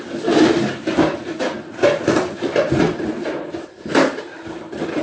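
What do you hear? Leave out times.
Inflated latex balloons being handled, rubbed together and pressed against a wall: irregular rubbery rubbing and squeaking, with soft knocks.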